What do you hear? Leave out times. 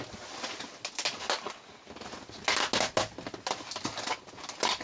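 A cardboard shipping box being opened by hand.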